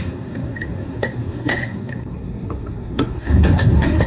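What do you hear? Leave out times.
Sporadic sharp metal clinks and taps of steel tools and parts against the open planetary gear housing of a Volvo excavator swing drive, some leaving a brief ringing.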